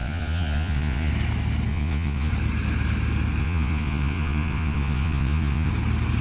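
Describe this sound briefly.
Tractor engine running steadily as it drives a reaper binder cutting wheat, its drone slowly getting louder as the machine comes closer.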